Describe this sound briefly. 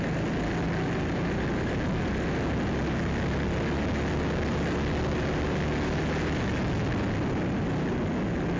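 Go-kart engine running loud and close, heard from on board the kart, its pitch rising and falling as the driver accelerates and lifts through the corners.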